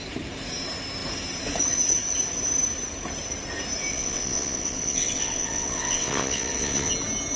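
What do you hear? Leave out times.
Steel wheels of vintage passenger coaches rolling past at low speed, clicking and clanking over the rail joints.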